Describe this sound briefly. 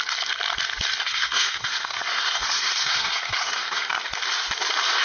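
Carbonated soda gushing and spraying out of plastic bottles being crushed in a shredder, played in reverse: a dense, rising hiss with a dozen or so irregular low thuds.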